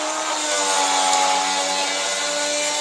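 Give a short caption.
Router in a router table running as a solid pine board is fed past a rabbeting bit, its pitch shifting a little with the cut.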